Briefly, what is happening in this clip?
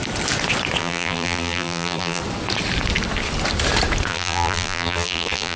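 Two cats eating boiled carp from a plastic plate up close: wet chewing and licking, with many small clicks and smacks throughout.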